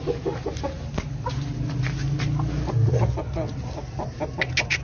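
Aseel chickens clucking in short calls over a steady low hum, with a fast run of sharp clicks near the end.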